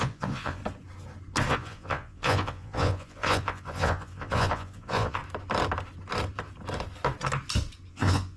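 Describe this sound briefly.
Kitchen handling noises as a can of green chilies is opened and emptied into a crock pot.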